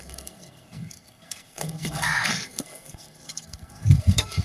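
Hands crumbling dry clods of red dirt: scattered gritty crunches and crackles as the clumps break apart, then from about four seconds in a run of loud, dull thuds as chunks are crushed.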